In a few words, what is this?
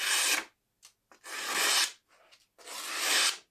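abrasive strokes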